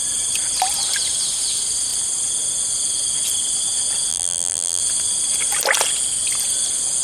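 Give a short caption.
A steady, high-pitched chorus of insects droning, with scattered short water splashes and drips.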